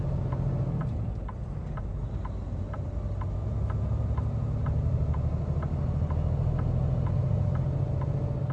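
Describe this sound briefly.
Kenworth T680 semi-truck driving at highway speed, heard from inside the cab: a steady, loud low engine and road rumble whose note dips and recovers several times.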